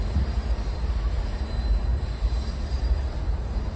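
Empty intermodal freight cars rolling past on the tracks: a steady low rumble.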